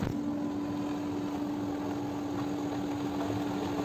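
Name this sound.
induction cooktop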